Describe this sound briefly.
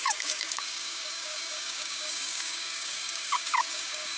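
Small metal bolts and nuts clicking and ticking as they are handled and threaded by hand to fasten two aluminium CPU-cooler heatsinks together.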